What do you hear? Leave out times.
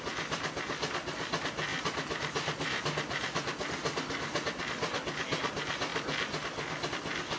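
Keck-Gonnerman steam traction engine working under load against a belted Baker fan, its exhaust chuffing in a fast, steady beat with hissing steam.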